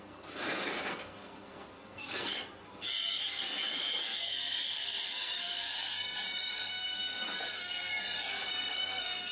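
Knocks and clanks from a hydraulic engine crane being worked, then, a little over two and a half seconds in, a steady high metallic squeal with several held pitches sets in and carries on as the crane lowers the engine.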